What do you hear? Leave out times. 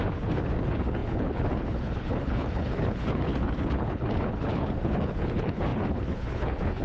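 Wind rushing over a GoPro's microphone on a BMW R1200RT motorcycle at riding speed: a steady, loud rumble that covers the bike's own sound.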